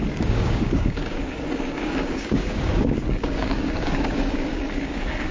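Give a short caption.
Mountain bike riding down a trail: continuous rolling and rattling noise with scattered short knocks.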